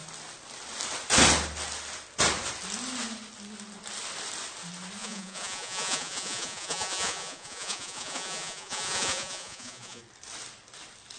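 Rustling and crinkling as a folded cotton gown is unwrapped and shaken out by hand, with two louder swishes about a second and a half and two seconds in.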